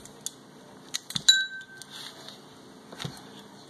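Kitchen knife clicking and knocking against the cutting surface while cutting through frozen brie. The strongest is a sharp metallic clink with a brief ring about one and a half seconds in, and there is a duller knock a little after three seconds.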